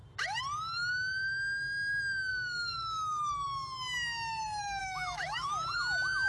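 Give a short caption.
Recorded police siren played from a smartphone: a slow wail that rises and falls.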